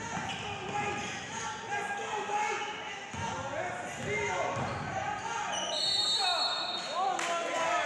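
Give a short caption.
Basketball game in a gym: a ball bouncing on a hardwood court and sneakers squeaking on the floor, over spectators' voices.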